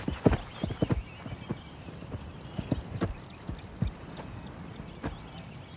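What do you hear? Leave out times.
Hooves of large hoofed animals galloping.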